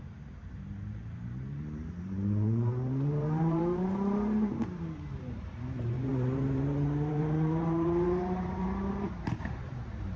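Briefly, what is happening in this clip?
Diesel engine of a Kenworth prime mover pulling a tipper road train, accelerating away.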